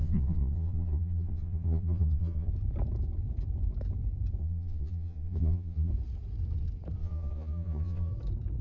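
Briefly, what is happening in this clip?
Vehicle running over a rough off-road track, a steady low rumble.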